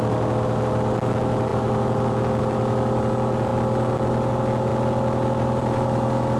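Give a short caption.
Sea Ray 240 Sundeck's MerCruiser 350 MAG MPI V8 running hard through open Captain's Call exhaust.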